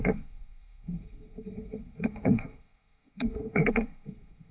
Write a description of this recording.
another contact microphone recording of the singing tree